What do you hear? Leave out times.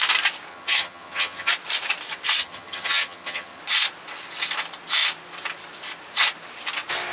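A few light scrapes of abrasive paper on a steel blade.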